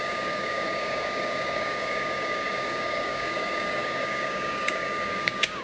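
Cordless heat gun blowing steadily with a high motor whine as it shrinks heat-shrink tubing onto a crimped cable lug. Near the end there are a couple of clicks, then it switches off and the whine falls away as the fan winds down.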